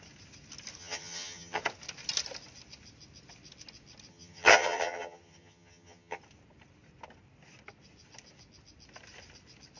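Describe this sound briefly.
Dry hollow bamboo poles knocking and clattering against a bamboo-slat floor as they are handled and laid down.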